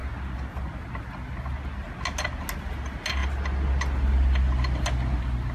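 Ratchet wrench clicking as a bolt on an engine mounting bracket is worked loose, with a few sharper metallic clicks in the second half. A low steady hum runs underneath and grows louder about three seconds in.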